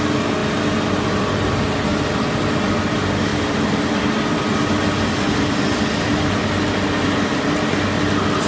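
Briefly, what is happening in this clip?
Spiral paper tube making machine running with a steady hum.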